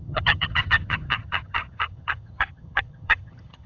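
A man calling like a wild turkey on a mouth (diaphragm) turkey call, hands cupped over his mouth. It is a fast run of about fifteen short, sharp yelps that starts quickly, slows, and stops a little past three seconds in.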